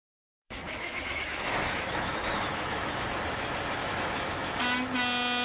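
A truck running loudly, starting suddenly about half a second in, with one steady horn blast of just over a second near the end; both cut off abruptly.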